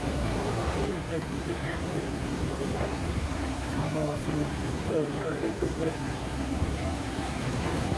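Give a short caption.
Steady rushing of water pouring down the Daredevil Falls log flume's waterfall chute, with people's voices chattering over it.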